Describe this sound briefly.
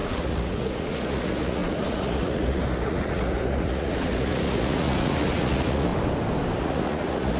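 Rushing whitewater of a flood-swollen river rapid, heard close up from a canoe running through it, with wind on the microphone.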